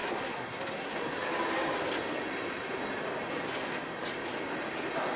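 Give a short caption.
Coal gondola cars of a freight train rolling past, wheels clicking over rail joints in a steady rumble, with faint wavering squeal from the wheels.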